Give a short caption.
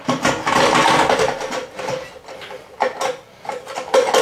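A plastic dual flush valve being handled and fitted inside a ceramic toilet tank.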